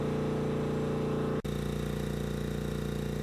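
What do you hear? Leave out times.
Tanabe H-74 two-stage reciprocating marine air compressor running steadily under load, pumping up an air receiver.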